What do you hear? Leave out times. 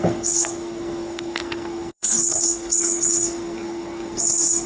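Grey furry toy mouse giving short bursts of high-pitched squeaking, about five bursts, as the black kitten bats it about, with a few light taps. A steady low hum runs underneath.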